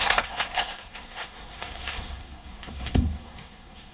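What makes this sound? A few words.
trading cards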